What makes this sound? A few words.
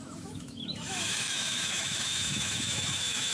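chainsaw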